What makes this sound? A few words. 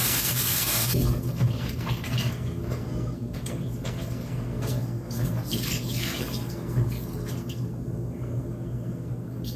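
water tap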